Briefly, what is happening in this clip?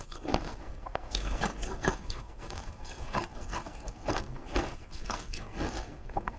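Shaved ice being bitten and chewed: a rapid, continuous run of crisp crunches, picked up close by a clip-on microphone.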